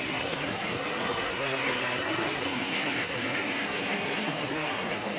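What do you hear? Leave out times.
Heavy diesel tanker truck with a triple-axle tank semi-trailer passing close on a highway, its engine hum and tyre noise over steady traffic.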